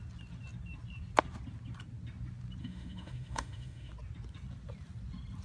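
Light wooden clicks and knocks as sticks and a bark slab are handled and fitted together into a deadfall trap, the sharpest about a second in. A bird chirps faintly in the background in short quick runs of high notes.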